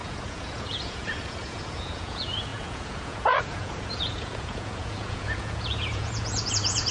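Songbirds chirping, with a rapid warbling trill near the end, and one short, sharp yip from a puppy about halfway through as it plays with a kitten.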